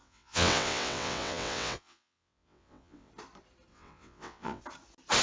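Two short blasts of compressed air from an air blow gun, blowing debris out of the small divots in a cast resin pen blank and the gap between blank and lathe bushing. The first blast lasts about a second and a half and cuts off suddenly; the second starts near the end.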